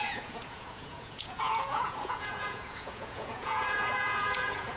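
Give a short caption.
Chickens clucking in several short bouts.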